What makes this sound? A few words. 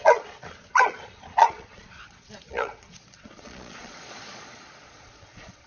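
dog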